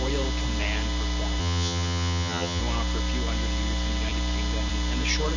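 Steady electrical mains hum, a low even drone that fills the recording, with faint, indistinct fragments of a man's voice beneath it.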